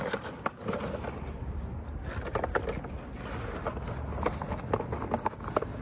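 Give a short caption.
A wet cast net is shaken out over a bucket, giving irregular clicks, knocks and rustling as the net and its weighted edge hit the bucket and concrete and the shad drop in. A low wind rumble on the microphone runs underneath.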